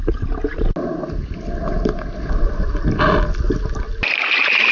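Muffled underwater sound of a freedive in a cenote: low rumble and gurgling water movement with scattered faint clicks. About four seconds in it changes suddenly to louder, brighter water splashing.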